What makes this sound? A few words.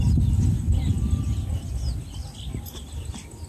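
cricket bat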